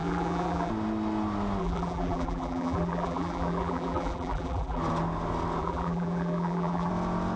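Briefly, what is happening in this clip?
Racing car's engine heard from inside the cockpit at speed.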